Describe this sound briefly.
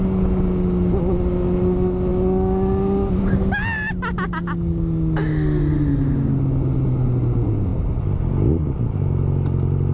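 Yamaha XJ6 motorcycle's inline-four engine through an open can-style exhaust, accelerating with a rising note, upshifting and cruising.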